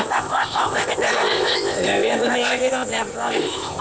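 A group of young people talking over one another: indistinct chatter of several voices.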